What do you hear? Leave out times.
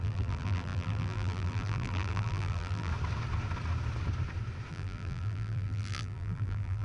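Honda Fit's 1.5-litre four-cylinder engine through a Buddy Club titanium axle-back exhaust, heard from inside the cabin while driving: a low drone whose pitch climbs several times as the car pulls through the gears. A few sharp clicks sound over it.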